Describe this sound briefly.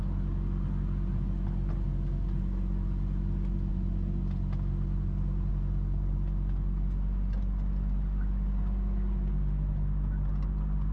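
Engine of a 10.25-inch gauge miniature railway locomotive running steadily, its note shifting slightly a couple of times.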